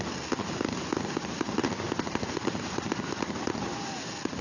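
Aerial fireworks bursting: a dense, continuous run of sharp cracks and pops, many each second, from crackling star shells. It eases off slightly near the end.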